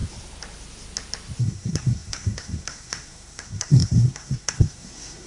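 Chalk tapping and scratching on a blackboard as an equation is written, heard as many light sharp clicks. Soft low thumps of footsteps come in a few short bursts as the writer moves along the board.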